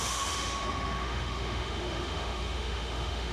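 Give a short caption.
Steady machinery hum of a large warehouse store.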